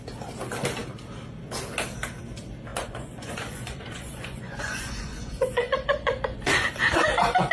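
A plastic cat track-ball toy knocked about with a few hollow clacks as cats paw at it, then a person laughing hard from about five and a half seconds in.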